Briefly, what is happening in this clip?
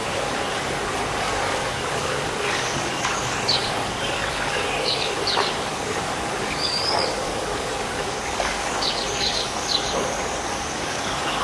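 Waterside ambience.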